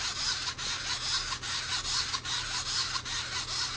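Wind-up clockwork gearbox of a Zoids Bear Fighter model kit running as the figure walks upright: a steady whirring rasp of plastic gears with regular clicks from the walking mechanism.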